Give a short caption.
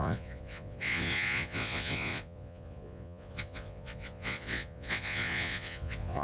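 Small round baitcasting fishing reel ratcheting.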